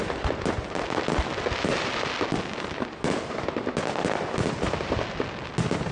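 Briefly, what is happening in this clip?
Fireworks display of aerial shells bursting.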